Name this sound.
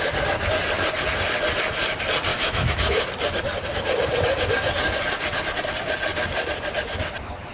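sandpaper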